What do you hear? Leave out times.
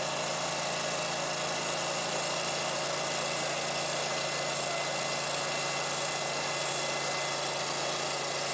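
Ditch-digging machine's engine running steadily, its pitch unchanging.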